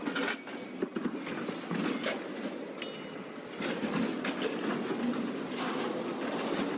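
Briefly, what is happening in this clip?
BC Rail freight boxcars rolling and clattering over the rails as the train derails.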